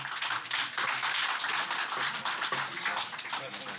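A roomful of people clapping, with voices mixed in. It starts suddenly and dies away near the end.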